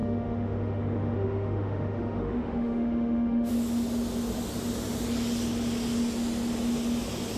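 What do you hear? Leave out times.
Steady hum of the spray booth's fans under the hiss of compressed air from a SATA X5500 spray gun spraying water-based base coat.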